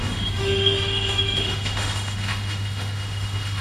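A vehicle engine running steadily at low speed, giving a low hum, while a horn sounds for about a second about half a second in.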